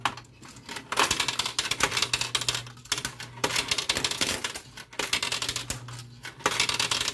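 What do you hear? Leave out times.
Quarters clattering in a coin pusher machine: coins clinking onto the metal playfield and against each other in repeated bursts of rapid clicks, over a steady low hum.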